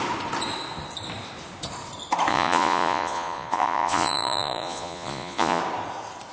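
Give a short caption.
Racquetball hits during a rally: the ball struck by racquets and smacking off the court walls, about seven sharp hits that each ring out in a long echo in the enclosed court.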